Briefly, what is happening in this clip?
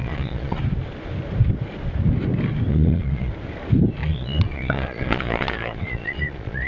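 Wind buffeting an action camera's microphone on a moving bicycle, rising and falling in gusts, with scattered rattles and knocks from the bike over a rough lane. A few short bird chirps come through briefly, about a quarter and again about half way through.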